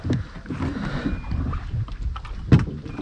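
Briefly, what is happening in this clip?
Water splashing and knocks as a yellow bait bucket used as a live well is lowered into lake water beside a wooden dock and left floating.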